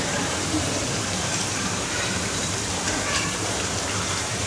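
Potato hash brown patties shallow-frying in hot oil in a pan, a steady sizzle.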